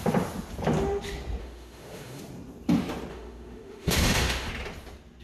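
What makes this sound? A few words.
door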